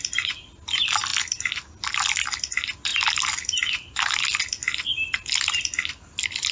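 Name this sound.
mud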